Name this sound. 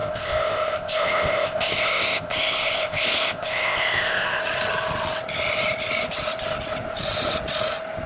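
wood lathe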